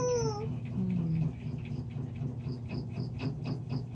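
A short high-pitched call that falls in pitch at the very start. Then coloured pencils scratch on a colouring-book page in quick, even strokes, about four a second.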